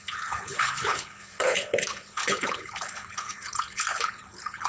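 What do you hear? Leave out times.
Water sloshing and splashing in a steel bowl as hands rub and rinse cut fish pieces in salt-and-turmeric water to wash off the slime, in irregular swishes.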